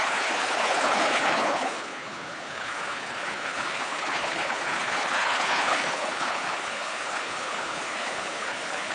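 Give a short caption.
Small Gulf of Mexico waves breaking and washing up a sand beach.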